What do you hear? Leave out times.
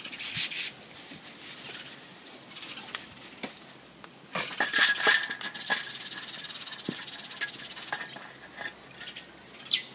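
Small pan being stirred and scraped over a wood fire while coffee beans and pepper grains roast in it for Café Touba.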